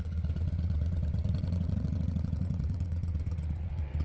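Cruiser motorcycle engine running at low revs, a steady low rumble, as the bike pulls away across the lot.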